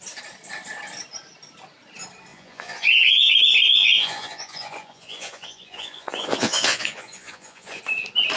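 A bird chirping: a loud burst of rapid, high chirps about two and a half seconds in, lasting over a second, with fainter chirps before and after. A brief knock about six and a half seconds in.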